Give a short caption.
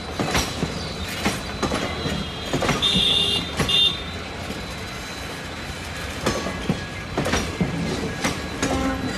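Indian Railways passenger coaches of an express train rolling past as it pulls out of the station, with wheels clattering and clicking over the rail joints.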